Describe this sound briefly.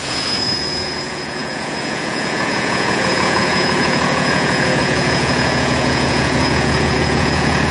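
Cummins ISL9 inline-six turbo diesel running steadily on an engine test stand, with a thin steady high whine over the engine note.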